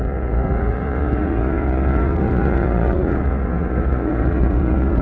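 Yamaha R15's 155cc single-cylinder engine accelerating hard up through the gears. The engine note climbs steadily, drops sharply with an upshift about three seconds in, then rises again. A steady rush of wind and road noise runs underneath.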